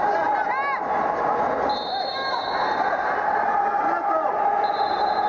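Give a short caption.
Water polo spectators shouting and cheering without pause, many voices overlapping.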